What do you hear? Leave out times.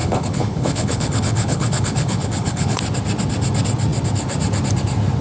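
A coloured pencil shading back and forth on sketchbook paper in rapid, even strokes, with a few light ticks.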